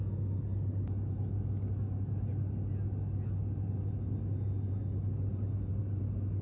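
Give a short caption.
Cabin drone of an ATR 72-600 turboprop in cruise: its six-bladed propellers give a steady, loud low hum under a constant rush of engine and air noise.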